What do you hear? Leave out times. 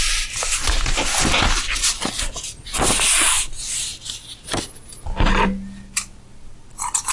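A sheet of paper being handled and folded: rustling and sliding as it is turned and smoothed, with sharp clicks as folds are pressed flat.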